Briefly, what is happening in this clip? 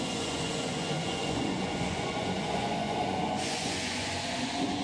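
Osaka Metro Tanimachi Line subway train running.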